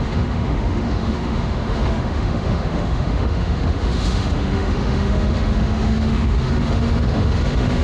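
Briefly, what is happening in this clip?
Heavy wind and road noise from a BMW M2 Competition at speed on track. The car's twin-turbo straight-six is faint underneath.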